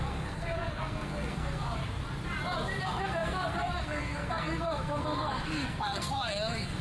Walking in the traditional market
Sanchong District, New Taipei City, Taiwan, 23 April, ~10:00